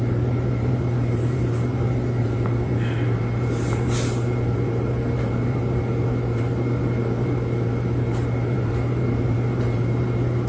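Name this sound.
hum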